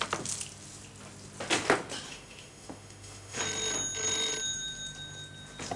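A couple of sharp knocks and footsteps. About three and a half seconds in, a telephone rings once in a short double burst.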